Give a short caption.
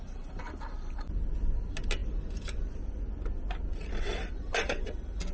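Small plastic and metal parts clicking as they are handled and fitted together.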